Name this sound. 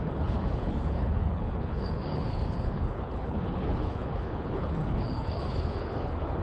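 traffic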